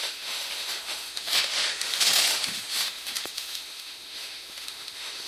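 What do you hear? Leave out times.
Magazine pages being crumpled and torn by a baby's hands.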